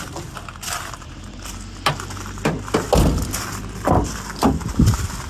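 A run of sharp clunks and clicks from the truck's crew-cab doors and latches, the loudest about halfway through. Near the end the rear door handle is pulled and the latch releases as the rear crew-cab door swings open.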